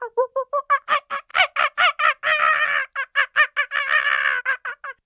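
A rapid string of short, high animal calls, about six a second, louder and harsher in the middle. Near the end a different, longer call with a wavering pitch begins.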